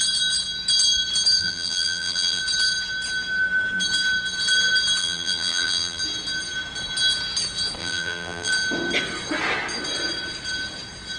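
Small bells jingling: a steady, shimmering ring of several high tones that pulses rapidly and starts suddenly. There is a brief rougher noise about eight and a half to nine and a half seconds in.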